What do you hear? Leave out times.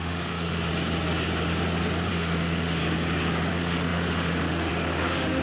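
Deutz 6160 P tractor engine running steadily under load while pulling a working Lely Welger RP 245 Profi baler-wrapper, with the baler's mechanical rattle over the engine hum.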